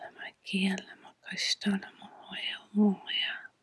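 A woman speaking softly, in a breathy, near-whispered voice, stopping shortly before the end.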